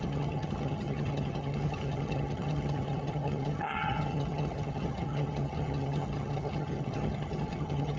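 A dog treadmill's motor and belt running with a steady low hum. About three and a half seconds in, a dog gives one short, loud bark.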